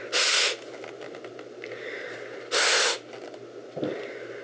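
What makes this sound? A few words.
blown air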